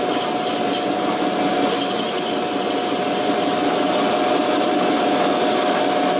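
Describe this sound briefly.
Metal lathe running with a steady whine, its cutting tool turning down the diameter of a spinning metal workpiece and throwing off chips.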